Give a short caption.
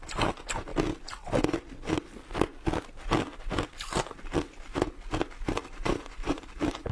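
Chunks of hard ice being bitten and chewed, close to a clip-on microphone.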